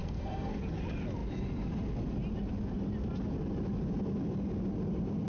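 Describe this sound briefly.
Cabin noise of a Boeing 757-200 during its landing rollout: a loud, steady engine and runway roar with a low hum.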